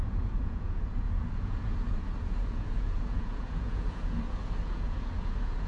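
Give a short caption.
Steady low rumble of a vehicle's engine and tyres driving through city traffic.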